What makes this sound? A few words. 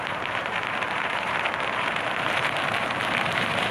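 rain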